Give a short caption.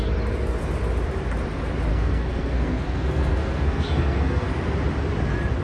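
Street ambience of road traffic.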